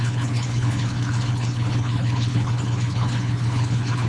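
Steady low electrical hum with a faint watery hiss from running water-pump and filtration equipment, unchanging throughout.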